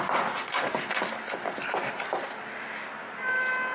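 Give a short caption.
Wooden rolling pin rolled and pressed over giant isopod legs on a wooden cutting board, cracking and flattening the shells to squeeze the meat out.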